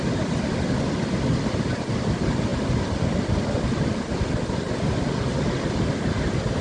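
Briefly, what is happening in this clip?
Wind buffeting the microphone as a steady low rumble, over the noise of surf breaking on the sea.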